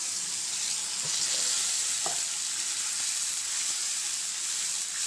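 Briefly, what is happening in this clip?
Sliced onions frying in hot oil in a wok with ginger and garlic paste just added, sizzling steadily, with a few brief knocks.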